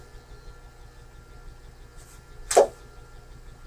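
Room tone of a small interview room recording: a low steady hum with faint thin whines, and one short sound about three-quarters of the way through.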